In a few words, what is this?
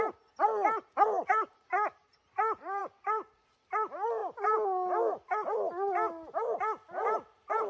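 hound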